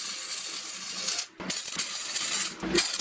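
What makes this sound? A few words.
welder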